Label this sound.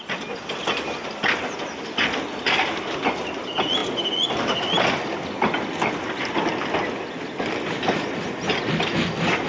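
train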